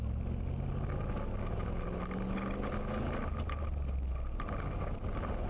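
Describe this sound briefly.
A car driving, with a low engine and road rumble. The engine note climbs in steps as the car accelerates through the gears.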